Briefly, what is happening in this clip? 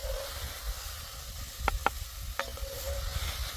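Chicken skewers sizzling over hot embers, an even hiss with scattered sharp pops and crackles.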